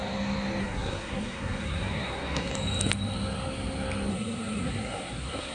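Steady low machine hum with a faint high whine, and a few sharp clicks about two and a half seconds in.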